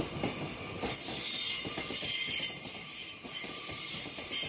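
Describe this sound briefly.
Seoul Metro Line 2 electric trains passing: the first train's wheels squeal high-pitched on the curve as it draws near.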